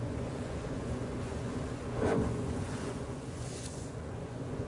Russia, The White Sea - The White Sea, Cape of Sharapov
The White Sea, Cape of Sharapov. The recording was made during a trip to shore the White Sea.
Запись сделана во время путешествия по берегу Белого моря. Мыс Шарапов.
Recorded on Zoom H4n